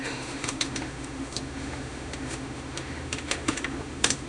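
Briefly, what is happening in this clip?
Crinkling of a foil-and-plastic ration food pouch being handled and opened.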